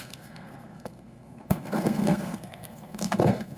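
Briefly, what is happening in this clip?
Box cutter slicing through packing tape on a cardboard box, with the cardboard scraping and crinkling under the hands.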